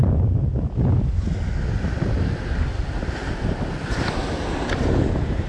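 Ocean swell breaking and washing against a rock ledge, with wind rumbling on the microphone. The wash hisses louder about three and a half seconds in.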